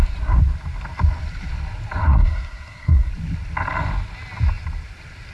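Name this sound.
waves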